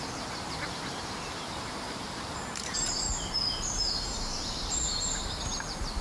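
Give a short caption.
Small songbirds singing in bursts of rapid, high trilled and chirping phrases, in three spells with pauses between, over a steady background hiss.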